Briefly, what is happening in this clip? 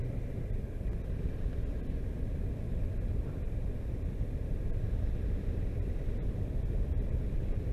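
Kawasaki Versys 650's parallel-twin engine running as the motorcycle rides along a snow-covered road, heard as a steady low rumble.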